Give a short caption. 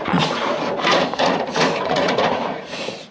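Long-handled hand rivet nut tool being threaded on and worked to set rivet nuts in a steel radiator core support.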